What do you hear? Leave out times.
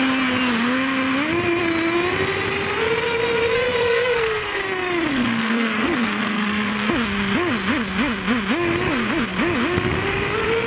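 Radio-controlled model snowmobile's motor, heard from a camera on board.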